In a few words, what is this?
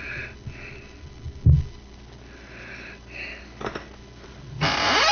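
breathing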